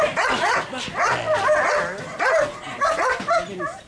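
German Shepherd barking excitedly in a quick series of short barks and yelps, two to three a second, at a treat held above it.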